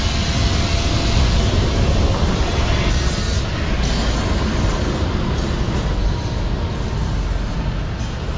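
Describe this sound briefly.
A vehicle passing close by in the street.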